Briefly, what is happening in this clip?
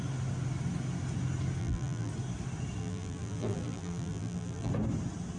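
A steady low hum with a few scattered knocks.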